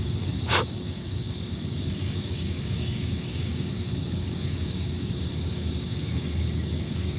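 Steady outdoor ambience: a low rumble under a steady high insect drone. One sharp click about half a second in as a plastic action figure is picked up and handled.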